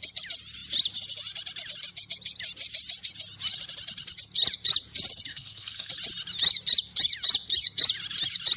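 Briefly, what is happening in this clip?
Bird-lure recording: dense, overlapping high chirps and trills of many small songbirds mixed together, going on without a break.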